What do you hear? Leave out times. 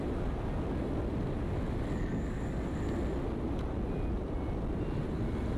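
Steady rush of wind on the microphone over a Kawasaki ZX-25R's inline-four engine and tyres while the bike is ridden.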